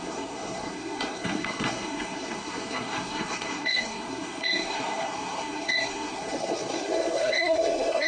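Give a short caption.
Electric treadmill running with a steady motor whine.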